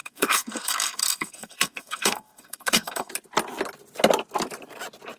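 3D-printed plastic frame parts and aluminium tubes being handled and fitted together: a busy run of clicks, clinks and rattles, with a few sharper knocks in the middle.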